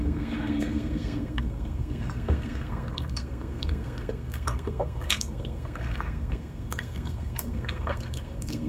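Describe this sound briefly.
Open-mouth chewing of gummy bears: wet smacking and sharp lip and tongue clicks, scattered irregularly throughout.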